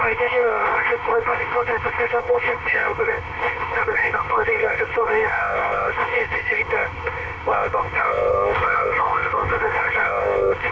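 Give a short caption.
A distant station's voice received over a President Lincoln II+ CB radio on lower sideband: continuous thin, band-limited radio speech over a steady low hum.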